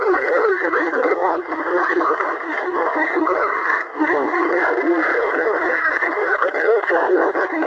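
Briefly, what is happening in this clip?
Shortwave radio reception through a narrow, band-limited receiver: indistinct voice sounds in static, with no clear words.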